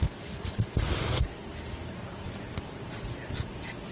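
Hand cross-stitching on 18-count Aida cloth: a few soft taps as the needle is worked through the fabric, and about a second in a short scratchy rasp as the floss is drawn through.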